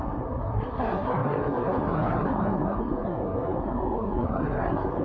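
Surf waves washing and breaking around a wader standing in the water, a loud steady wash of water noise close to the microphone.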